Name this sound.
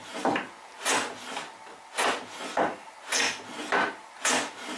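hand plane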